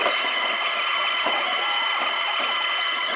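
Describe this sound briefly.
Takeuchi TB290 mini excavator running under load, heard from the operator's seat as the bucket digs into and lifts soil: several steady high-pitched tones over a continuous mechanical rattle, with scattered knocks.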